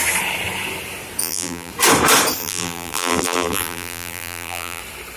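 A bus's diesel engine idling, with two loud hissing bursts of compressed air about a second apart from the bus's air system.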